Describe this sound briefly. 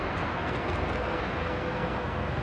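Street traffic noise.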